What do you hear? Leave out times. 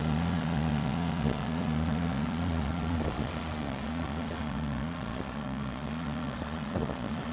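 John Deere 1585 compact tractor's diesel engine running under load, driving a Pronovost front-mounted snowblower through deep, wet snow; a steady engine hum with the blower running.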